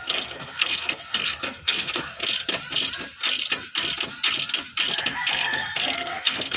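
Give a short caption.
Hand ratchet wrench clicking rapidly and steadily as it turns a suspension-arm bolt.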